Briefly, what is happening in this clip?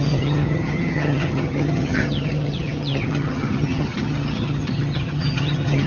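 Dogs' claws clicking and tapping on a wooden deck as puppies and adult dogs walk around, with a few faint, short high chirps in the background.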